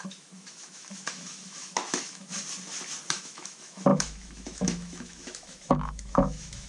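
Clear plastic lure organizer box being handled: scattered light plastic clicks and taps, then several louder knocks and thumps in the second half as it is moved and opened.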